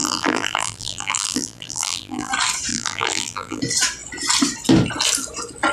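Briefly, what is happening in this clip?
Eating by hand: a run of short, irregular wet squishes and clicks as fingers gather and press rice and potato against a steel plate, mixed with wet chewing and lip smacks.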